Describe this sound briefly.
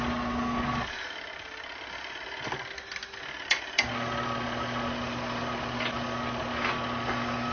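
Garatic mini twin-tub washing machine's wash motor running with a steady electric hum.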